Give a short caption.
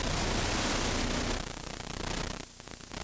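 Loud, even static hiss over the recording.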